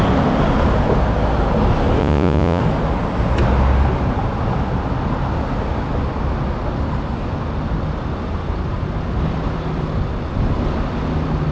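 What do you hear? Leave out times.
Road traffic with a steady rush of wind noise, heard from a moving bicycle.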